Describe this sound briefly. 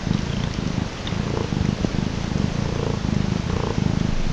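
Domestic tabby cat purring softly and steadily while being scratched under the chin.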